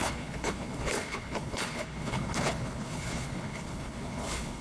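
A motherboard being handled in its cardboard box: a few sharp taps and knocks in the first two seconds, then softer scuffs of the board and packaging.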